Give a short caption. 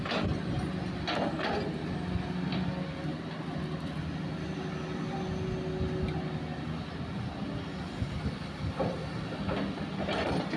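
Hitachi hydraulic excavator's diesel engine running steadily.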